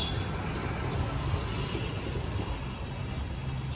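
A low, steady rumble of road traffic, with a motor scooter riding along the lane.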